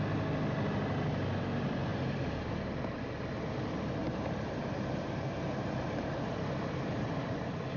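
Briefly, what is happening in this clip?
A Piper PA-28's single piston engine and propeller, heard from inside the cockpit, run with a steady low drone on the landing approach.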